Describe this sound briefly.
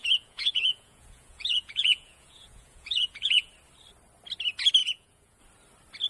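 Sooty-headed bulbuls (kutilang) chattering noisily in a bird-luring call recording.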